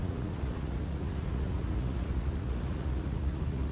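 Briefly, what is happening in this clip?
Ocean surf washing on the shore, a steady rushing with wind buffeting the microphone.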